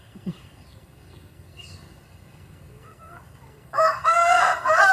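A rooster crows loudly about four seconds in, one long crow in several connected parts, after faint chirps of small birds.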